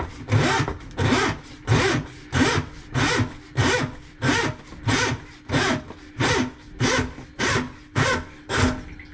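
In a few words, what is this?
drain snake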